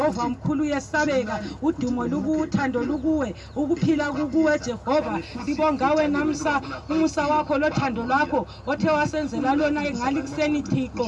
Entumbane Rank, Bulawayo, Zimbabwe - Binga bus leaving Entumbane rank
...the bus is still filled with traders when it starts leaving the rank… the driver reminds that they have to leave… and soon is the last change to drop out… one passenger says a prayer… and off we go on a 6 – 8 hours journey to “the back of beyond”…
(...the mic is an unusual feature… I think it’s the only time in my many journeys that I heard it functioning...)
mobile phone recording